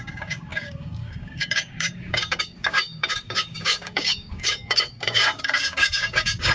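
Flathead screwdriver scraping caked dirt and grease off a truck's steel drum-brake backing plate around the wheel hub: an irregular run of short scrapes and clicks.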